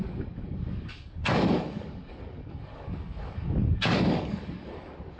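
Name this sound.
rifle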